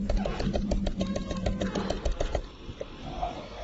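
Computer keyboard typing: a quick, even run of keystrokes, about six a second, that stops about two and a half seconds in.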